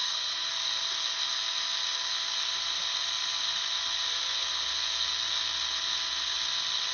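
Topshak TS-ESD1 4 V cordless screwdriver running free at full speed with no load, a steady high-pitched motor and gearbox whine; the spindle turns at about 220 RPM.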